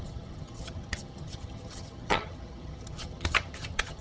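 A tarot deck being shuffled and handled: irregular card rustles and clicks, with a few sharper card snaps, the loudest about two and three and a half seconds in.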